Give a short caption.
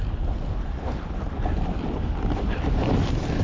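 Wind buffeting the camera microphone while a snowboard slides down a groomed slope, its edge scraping across the snow.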